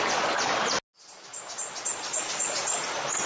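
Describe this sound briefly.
Steady rushing like running water, with birds chirping now and then throughout.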